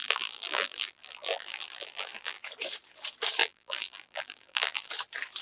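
Clear plastic bags of yarn crinkling as they are handled, in irregular rustles with short gaps.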